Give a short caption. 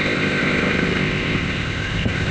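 Single-cylinder quad bike engines running at low speed, the engine note rising and falling as the throttle is worked through rough ground. A few sharp knocks and clatter from the machine jolting over bumps.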